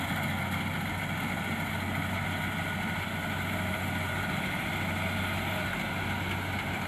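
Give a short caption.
Kubota DC-70 Plus combine harvester running steadily as it cuts rice: a constant low engine hum with a steady high whine above it.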